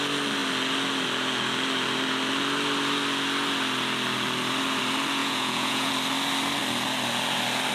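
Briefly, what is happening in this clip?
John Deere light super stock pulling tractor's turbocharged diesel engine running at full throttle under load.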